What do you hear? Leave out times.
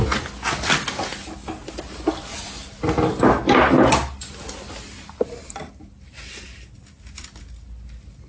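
Hands and tools working at a motorcycle's rear brake caliper: scattered knocks, scrapes and clicks.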